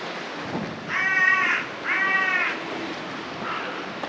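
A bird calling: two loud, harsh cawing calls, each about two-thirds of a second long and a second apart, then a fainter third call near the end.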